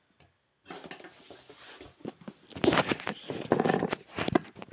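Paper and packaging handled on a desk: rustling with many light clicks and knocks, starting about half a second in.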